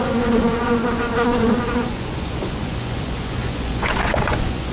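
A flying insect buzzing faintly with a wavering pitch for about two seconds. About four seconds in come a few short, faint clicks and rustles.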